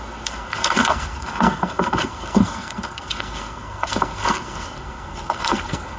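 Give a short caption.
Gloved hands rummaging and scraping through damp potting compost in a plastic tub, with irregular scrapes and soft knocks several times.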